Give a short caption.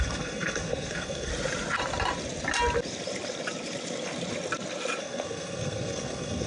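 Scattered clicks and clinks as a small portable butane camping stove, its gas canister and a metal camping pot are handled and set up, with water poured into the pot.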